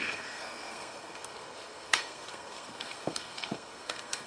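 Small screwdriver and screws clicking against the laptop screen's metal mounting brackets as the screws are put back in: a soft rustle at the start, one sharp click a little before halfway, then a run of light irregular ticks.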